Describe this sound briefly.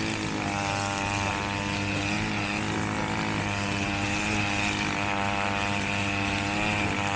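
A small engine running steadily, its pitch wavering up and down and its sound slowly growing louder.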